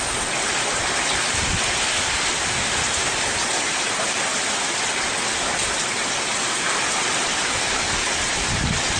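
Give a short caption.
Heavy hurricane rain falling steadily, an even hiss of rain on lawns, pavement and cars, with a few brief low thumps.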